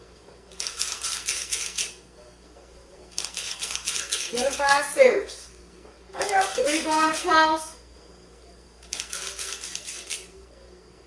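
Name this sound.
cookie scoop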